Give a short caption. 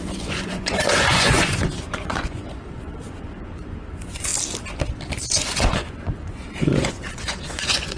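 Stiff clear plastic blister pack being forced open by hand, crackling and tearing in irregular bursts.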